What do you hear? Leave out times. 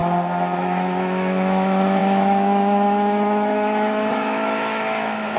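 A rally car's engine being driven hard, its revs rising and falling repeatedly through gear changes.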